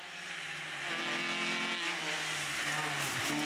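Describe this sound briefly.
Peugeot 206 rally car driven hard on a tarmac stage.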